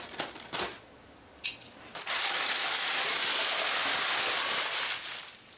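A box cutter slitting the tape on a cardboard shipping box, with several sharp clicks and scrapes. After a short pause, a long loud crinkling rustle of tissue paper being pulled out of the box, which stops suddenly near the end.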